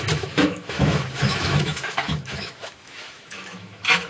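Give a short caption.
Handling noises.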